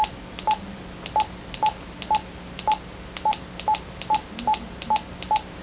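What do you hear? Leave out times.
Wouxun KG-UV8D handheld radio's key beeps as its menu is scrolled through.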